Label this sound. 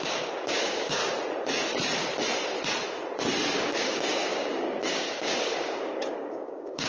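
fireworks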